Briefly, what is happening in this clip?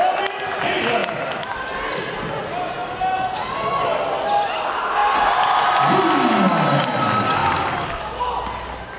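Live basketball game sound on a hardwood court: the ball bouncing as players dribble, sneakers squeaking on the floor, and voices from players and the crowd.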